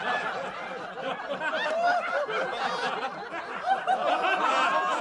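Audience laughing: many voices chuckling and laughing at once, steady throughout, the laughter that follows a joke's punchline.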